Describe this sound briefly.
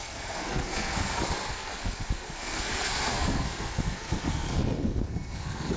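Wind buffeting the microphone in uneven gusts, over small waves washing onto a sandy beach.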